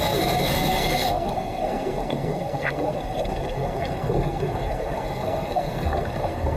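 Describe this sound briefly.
Underwater scuba regulator breathing heard through the camera housing.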